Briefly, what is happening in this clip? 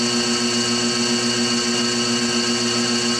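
Electric potter's wheel running at a steady speed: an even motor hum and whine while the wheel head spins.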